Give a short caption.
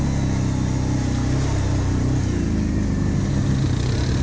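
Kawasaki KVF 750 Brute Force quad's V-twin engine running while ridden over a dirt trail, its engine speed rising and falling with the throttle.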